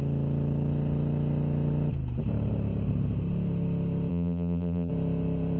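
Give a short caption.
Sport motorcycle engine heard while riding, its note falling slowly as the revs drop.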